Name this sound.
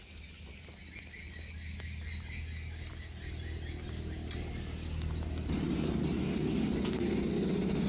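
insects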